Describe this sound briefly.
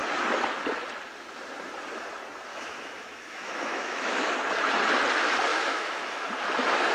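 Small sea waves washing onto the shore. The wash swells and fades in three slow surges, the last the loudest.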